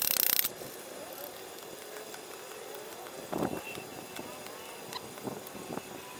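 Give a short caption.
Stick (arc) welding on steel square tubing: a sharp tap as the electrode is struck on the metal.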